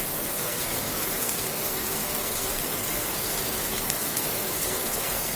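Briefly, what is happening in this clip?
A bathroom shower running steadily, its water spray making an even hiss.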